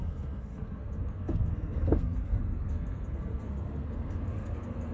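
Car cabin road noise while driving: a steady low rumble of tyres and engine, with two short louder sounds about one and a half seconds in.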